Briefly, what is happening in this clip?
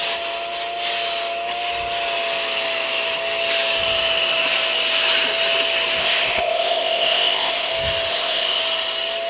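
Lightweight budget vacuum cleaner running steadily, its motor giving a high whine over rushing air.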